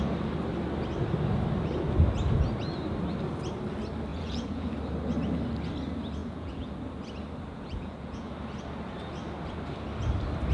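Small birds chirping in quick, short high notes over the steady low drone of an idling diesel locomotive, with a few wind gusts on the microphone.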